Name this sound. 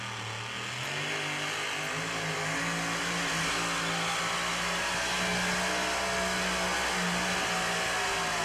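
truck engine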